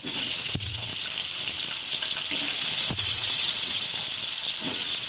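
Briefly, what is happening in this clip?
Cubed potatoes sizzling in hot oil in a kadhai as pieces are dropped in by hand.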